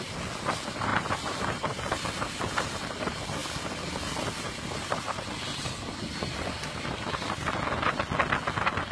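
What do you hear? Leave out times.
Wind buffeting the microphone over the steady rush of water and motor noise from a motorboat under way at speed.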